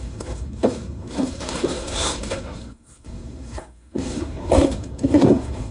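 Footsteps on a concrete garage floor and the handling of brake parts and their cardboard packaging: a few separate soft thumps and rustles, the loudest about four and a half to five and a half seconds in.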